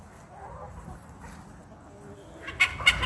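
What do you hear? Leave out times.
Backyard hens clucking.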